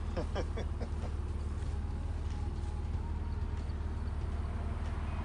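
A steady low rumble, with faint voice fragments in the first second.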